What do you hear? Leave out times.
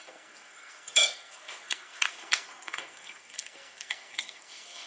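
Kitchen utensils clinking and knocking against dishes and pots, with some stirring and scraping. The clinks come irregularly, a few of them ringing briefly.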